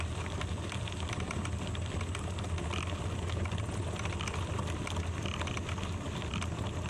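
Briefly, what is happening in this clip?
Bicycle tyres rolling over gravel: a dense, steady crackle of small stones under a steady low rumble of wind on the microphone.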